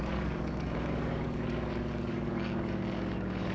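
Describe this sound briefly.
Single-engine propeller aerobatic plane flying overhead, its engine note rising and falling slowly as it manoeuvres.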